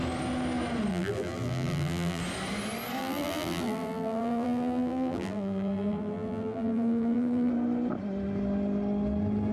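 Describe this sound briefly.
Drag-racing car engines accelerating hard down the strip. The pitch climbs and drops back at each gear change, over and over.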